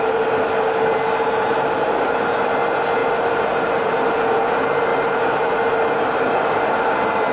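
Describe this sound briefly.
Alstom Citadis tram running at speed, heard from inside the front of the car: a steady electric traction-motor whine over wheel and rolling noise.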